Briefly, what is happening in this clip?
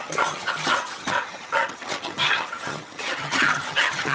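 Border collie panting hard with a tennis ball in her mouth.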